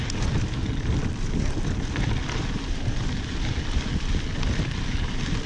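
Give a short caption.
Wind buffeting an action camera's microphone while a mountain bike rolls over a gravel fire road, with tyre noise on the gravel and many small clicks and rattles from the bike.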